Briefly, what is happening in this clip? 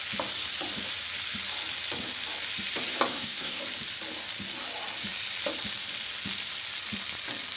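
Chicken pieces and shallots sizzling in butter in a non-stick wok.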